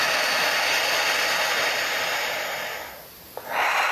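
Slow, soft breathing close to the microphone: one long breath that fades out over about three seconds, a short pause, then the next breath starting near the end.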